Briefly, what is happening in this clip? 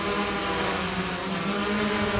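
Hexacopter's six electric motors and propellers buzzing in flight, a steady layered drone whose pitch wavers up and down as the throttle shifts.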